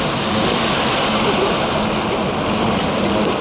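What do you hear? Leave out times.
Small waves washing on a sandy beach, with wind on the microphone and a low hum of boat engines offshore.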